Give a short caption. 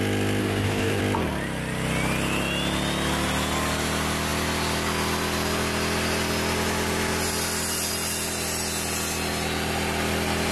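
Champion portable gasoline generator running steadily.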